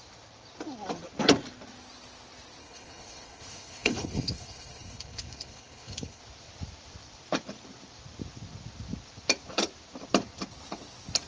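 Knocks and clicks of a car battery being handled and lifted out of the engine bay, with a heavier thump about three and a half seconds in. Then a ratchet wrench clicks in short strokes on a battery-tray bolt near the end.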